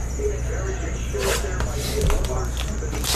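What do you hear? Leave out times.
A cardboard blaster box of baseball cards being handled and opened, with its foil packs set down: scattered sharp clicks, taps and crinkles, over a low steady hum.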